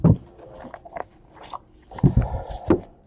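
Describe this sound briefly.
2018 Panini Immaculate Baseball cardboard box being slid from its sleeve and opened by hand: scraping and rustling of cardboard in short bursts.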